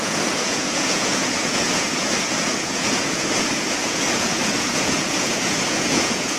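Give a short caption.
Swollen river in spate, white water rushing in a loud, steady, unbroken wash.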